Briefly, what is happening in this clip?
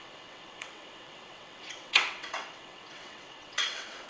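Cooked crab being broken apart by hand.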